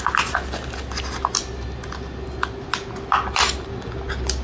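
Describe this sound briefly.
Foil wrapping of a Kinder Joy egg crinkling and its foil seal being peeled off the plastic capsule by hand, in clusters of sharp crackles with quieter gaps between.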